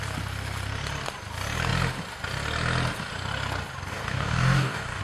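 Engine of a 4x4 pickup truck crawling up a rocky gully under load. It runs low and steady at first, then revs in short bursts about one and a half seconds in, again midway, and near the end.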